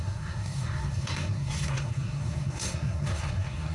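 A few soft taps and light paper rustles as thin raw besan papdi dough rounds are laid overlapping on a sheet of paper, over a steady low hum.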